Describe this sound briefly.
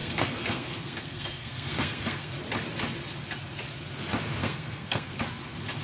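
Korean-built EMD diesel-electric locomotive hauling a metre-gauge passenger train at speed.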